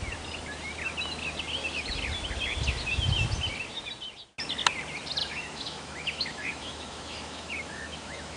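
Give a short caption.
Many small birds singing at once, a dense run of short chirps and trills, with a few sharp clicks.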